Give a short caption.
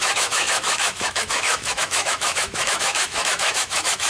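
Hand saw cutting through a beef head's bone in fast back-and-forth strokes.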